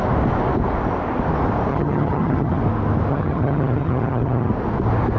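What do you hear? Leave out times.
Stunt scooter wheels rolling over pavement.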